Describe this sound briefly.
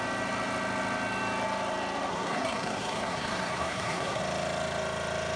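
MKT V-5E vibratory pile hammer with a timber pile clamp running on test, hanging free, driven by a hydraulic power pack: a steady mechanical drone.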